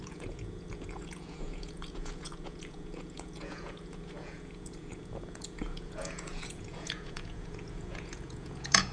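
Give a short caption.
Close-miked chewing and mouth sounds of a person eating soft seafood in a creamy Alfredo sauce.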